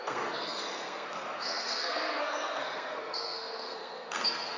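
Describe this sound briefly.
Indoor volleyball match: ball hits and sneaker squeaks on the court over steady crowd chatter and shouts in a large hall.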